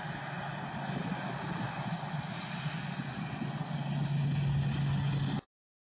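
ATR 72 twin turboprop at takeoff power on its takeoff roll: a steady low propeller drone over a rushing engine noise, growing louder about four seconds in. The sound drops out for a split second near the end.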